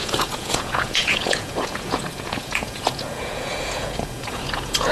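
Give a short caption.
Close-up mouth sounds of a person eating beef pho noodles: slurping noodles in and chewing, with scattered sharp clicks and smacks.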